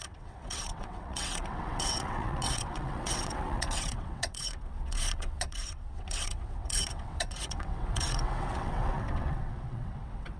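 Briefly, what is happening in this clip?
Hand socket ratchet clicking as a nut is run onto the bolt through the rear bush of a VW Golf Mk4 lower suspension arm.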